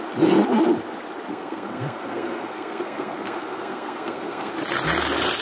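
A creek running over rocks, with a short loud burst blown through a tuba about half a second in. Near the end, water gushes out of the tuba's upturned bell and splashes onto the rocks for about a second.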